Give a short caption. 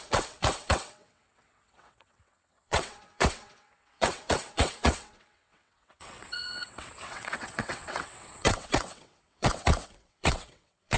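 9mm Glock 48 pistol firing a USPSA stage: sharp shots, mostly in quick pairs and bursts of up to four.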